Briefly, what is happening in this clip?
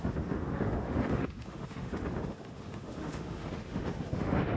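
Wind buffeting the camera microphone.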